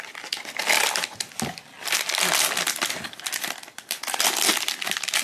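A sealed foil-lined plastic blind bag crinkling as it is taken out of its cardboard box and handled: a dense run of crackles, with a short lull about one and a half seconds in.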